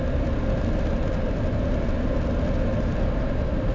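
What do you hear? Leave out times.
Steady low rumble inside the cockpit of a Boeing 737-800 taxiing on its right-hand CFM56 engine alone.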